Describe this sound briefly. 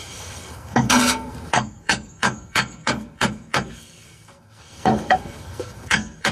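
Hammer striking a wooden board held against a new pinion seal, driving the seal into a Ford Explorer's rear differential housing.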